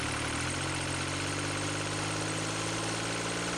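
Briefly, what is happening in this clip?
Kubota three-cylinder diesel of a 1985 Cub Cadet 1512 garden tractor running just after start-up.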